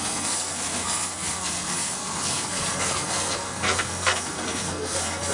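Wet three-sided grill brush scrubbing a hot Weber Q grill plate in repeated strokes, the water hissing and sizzling into steam against the hot metal.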